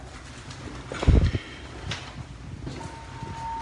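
Footsteps and handling knocks in a stairwell, the loudest a dull low thump just over a second in, with a few lighter clicks after it. A short steady beep sounds near the end.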